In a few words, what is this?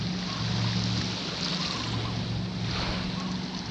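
waves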